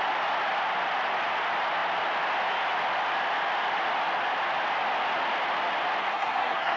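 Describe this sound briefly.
Large stadium crowd cheering, a loud, steady wall of noise that does not let up.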